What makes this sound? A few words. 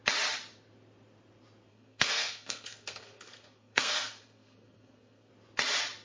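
airsoft pistol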